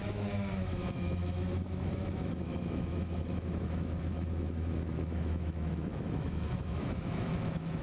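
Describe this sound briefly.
DJI Phantom quadcopter's motors and propellers buzzing in flight, recorded from the camera on the drone itself. The buzz is steady, with its pitch sliding up and down several times as the throttle changes.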